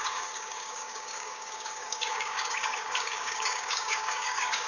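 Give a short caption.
Tomato-sauce and ground-beef stew simmering in a pan: a steady fine crackling sizzle and bubbling, with a thin steady high tone beneath it.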